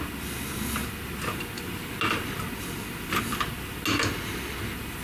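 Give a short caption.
Adjustable AN wrench clicking against an AN hose-end fitting as it is worked round to tighten the fitting onto an oil cooler hose clamped in a vise.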